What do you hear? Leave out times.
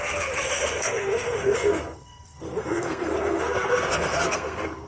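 Electric motor and geartrain of an RC scale crawler whining, the pitch rising and falling with the throttle as it crawls over rocks and mud.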